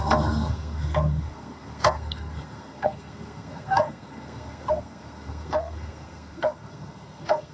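Hand feed (priming) pump on a Komatsu PC200 excavator's fuel filter head being worked in and out, with a sharp click at each stroke about once a second, nine in all. The strokes bleed air from the diesel fuel system after a filter change, and the pump has gone heavy, the sign that the lines are filling with fuel.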